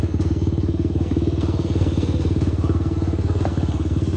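TVS Apache motorcycle with a single-cylinder engine, idling steadily with an even, rapid pulse.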